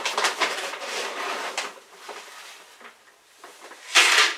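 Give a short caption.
Dry horse feed being scooped from a sack and poured into a plastic bucket.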